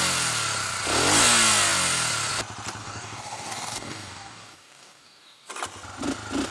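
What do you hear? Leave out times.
A single-cylinder motorcycle engine being started.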